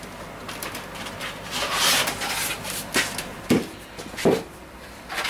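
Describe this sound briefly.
Handling noises at a workbench.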